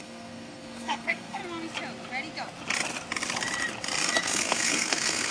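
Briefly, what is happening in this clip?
Child's small bicycle with plastic training wheels rolling over rough asphalt.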